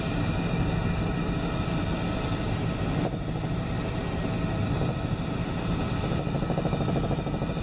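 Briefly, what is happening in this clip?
Helicopter running steadily, with a fast low beat from the rotor blades under a steady high whine.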